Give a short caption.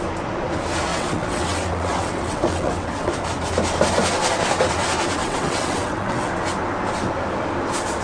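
Rubbing and scraping of painted canvases and boards being handled and slid past one another.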